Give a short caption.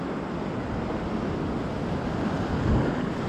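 Rough sea surf breaking and washing over rocks in a steady rush.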